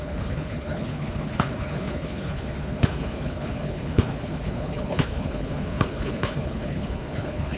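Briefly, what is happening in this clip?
Steady rumble of a moving vehicle as heard from inside it, with a constant hum and scattered sharp knocks and rattles.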